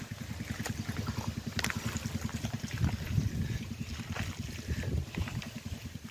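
Wet river mud squelching and sloshing as bare hands dig and scoop it, with scattered short wet smacks. Underneath runs a steady, rapid low throb, like a distant motor.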